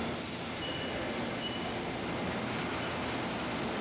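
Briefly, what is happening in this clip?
Trumpf TC500R CNC punch press and its Sheetmaster sheet loader running while loading a sheet: a steady loud machine noise.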